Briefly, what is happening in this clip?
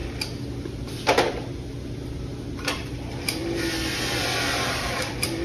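Bench buffing machine running.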